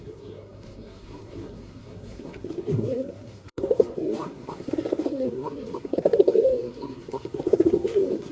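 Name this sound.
pigeon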